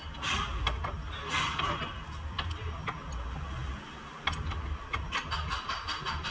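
Ratchet wrench clicking in quick runs of metallic ticks, faster and more regular in the second half, as a bolt under the car is turned, over a steady low rumble.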